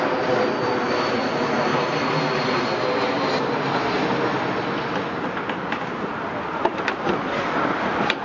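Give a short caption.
Working din of a street food stall: a steady rushing noise with sharp clinks and clatters scattered through it.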